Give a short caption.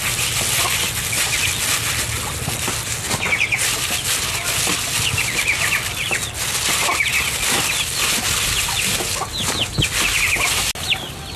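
Chickens clucking, over the crinkle and rustle of a plastic bag worn as a glove while rubbing marinade into meat.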